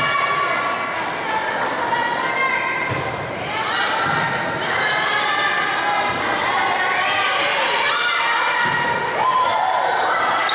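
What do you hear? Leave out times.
A volleyball match in an echoing gym: a ball is struck and bounces on the hardwood floor amid the players' shouts and spectators' chatter.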